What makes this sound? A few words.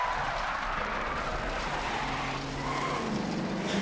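race car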